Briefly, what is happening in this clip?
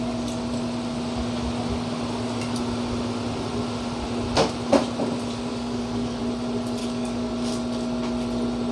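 Steady electrical hum of a running household appliance such as a fan, under a few short clicks and knocks from eating at the table.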